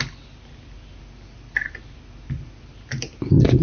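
A few faint, sharp clicks from a fountain pen's metal aerometric converter and the glass ink bottle as the pen is being filled with ink: one just after the start, another near two seconds in, and a small cluster near the end.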